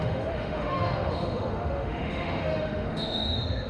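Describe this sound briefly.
Indoor basketball game: a basketball bouncing on the hardwood court and sneakers squeaking sharply several times, over indistinct voices of players and spectators echoing in a large gym.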